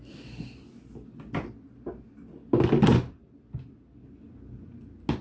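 Plastic clean-water tank of a Bissell ProHeat Pet Turbo carpet cleaner being handled and pressed into its seat: scattered plastic knocks, a louder clunk a little under halfway through, and sharp clicks near the end as it is locked in place.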